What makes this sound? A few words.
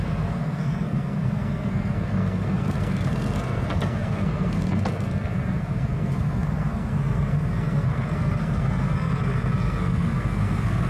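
excavator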